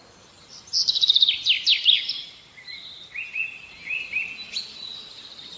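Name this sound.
bird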